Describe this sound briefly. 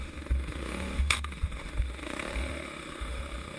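Dirt bike engine running hard and revving up and down, with heavy wind buffeting on the microphone. Several sharp clattering knocks come through as the bike rattles over bumps.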